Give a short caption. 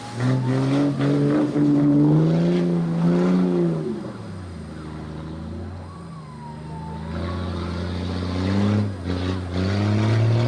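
Off-road 4x4 vehicle's engine revving under load, its pitch climbing and dropping several times, with a few sharp knocks and a thin whine rising and falling above it.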